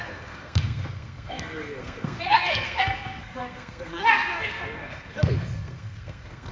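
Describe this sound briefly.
Soccer ball kicked on indoor turf.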